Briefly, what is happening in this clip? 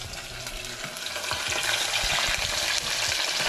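Flour-dredged razor wrasse (nabeta) deep-frying in hot oil in a saucepan.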